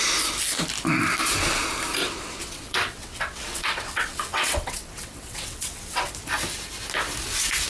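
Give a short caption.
Paper stickers being peeled from their backing sheet and handled.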